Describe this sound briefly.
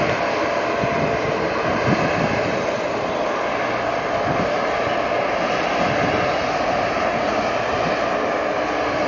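Steady drone of a ship's engine.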